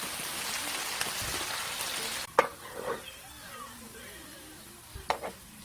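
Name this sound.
frying pan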